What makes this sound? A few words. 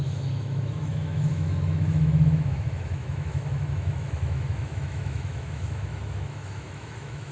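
rumble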